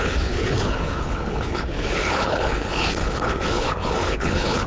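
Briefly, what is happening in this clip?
Fingernails scratching across a phone-case package.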